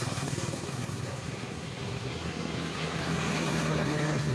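A motor vehicle engine running steadily with an even low pulse, getting louder about three to four seconds in.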